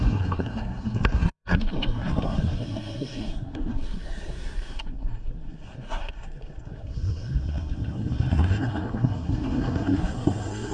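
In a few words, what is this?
scuba bubbles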